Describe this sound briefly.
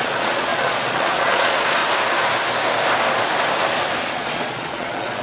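Poma 8-seat detachable gondola lift running: a steady mechanical rumble and clatter from cabins rolling along the haul rope over the sheaves and through the station.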